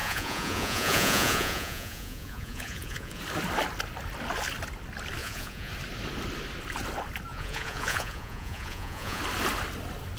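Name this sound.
ocean waves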